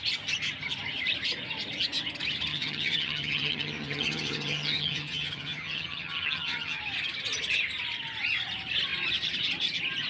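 Many caged budgerigars chattering at once: a dense, continuous twittering of short chirps and calls.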